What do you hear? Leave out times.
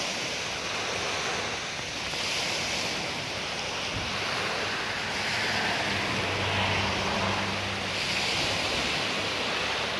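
Small waves washing and breaking onto a pebble beach, the surf swelling and easing, with wind rumbling on the microphone.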